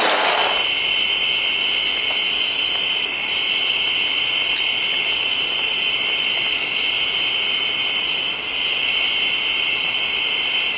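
Night insects chirring steadily in two high, unbroken bands. A single sharp click comes about a third of half a second in, followed by a short rush of noise.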